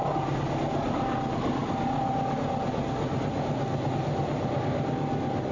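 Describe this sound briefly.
Passenger train running away on the rails, its carriages rolling with a steady rumble and wheel clatter, with a thin steady whine coming and going in it.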